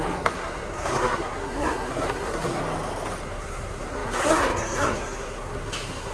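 Electric steel roller shutter door opening on its motor, a steady low running sound as the slatted door winds up.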